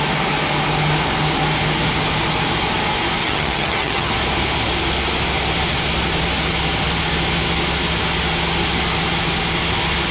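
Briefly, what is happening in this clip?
Large band sawmill running as a thick mahogany log is fed through the blade and ripped into a slab. A steady machine hum with cutting noise.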